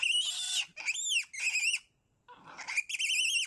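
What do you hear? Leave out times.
Capuchin monkey calling: a rapid series of short, high-pitched warbling calls.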